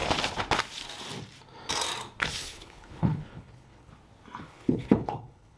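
Handling noise on a worktable: rustling and scraping, then a few sharp clicks and knocks of metal parts and a wrench being moved about on newspaper.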